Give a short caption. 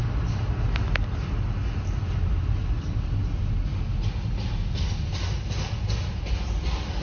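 Inside a car's cabin.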